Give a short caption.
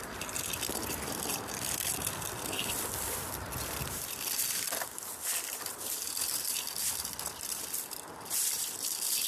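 Scattered clicks, rattles and scrapes of a plastic Hot Wheels launcher and die-cast toy cars being handled and rolled along weathered wood.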